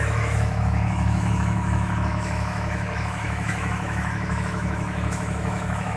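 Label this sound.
engine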